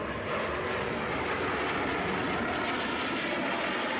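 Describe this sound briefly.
Loud, steady jet noise from an F-86 Sabre's turbojet as the fighter flies past.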